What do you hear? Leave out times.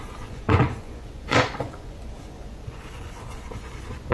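Dry-erase marker writing on a small whiteboard: about five short, sharp strokes and taps.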